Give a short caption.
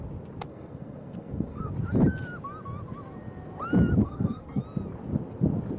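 A paraglider pilot whooping and yelling with joy in flight, short calls that swoop up and down in pitch, over gusty wind on the microphone.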